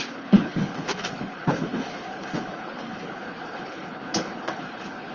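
A few sharp knocks and clicks at irregular intervals, the loudest about half a second in and just before the end, over a faint steady hum.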